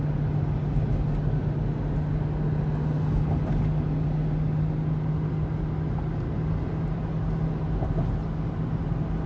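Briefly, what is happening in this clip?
Inside a car cruising on an expressway: a steady low hum of engine and tyre noise.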